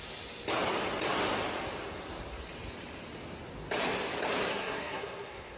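Four sharp bangs in two quick pairs, the first pair about half a second in and the second about three and a half seconds in, each ringing out with a long echo through a large hall.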